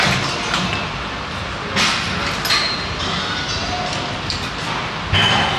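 Glute kickback machine's weight stack clanking several times during a set, the loudest clank about five seconds in, over a steady hum of gym noise.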